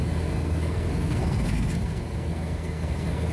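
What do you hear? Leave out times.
1983 Daihatsu Taft F50 4WD jeep cruising on a highway, heard from inside the cab: a steady engine drone held at about 2,200–2,500 rpm, under road and wind noise.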